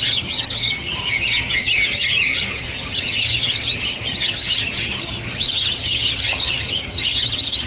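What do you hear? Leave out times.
A dense chorus of many birds chirping without a break.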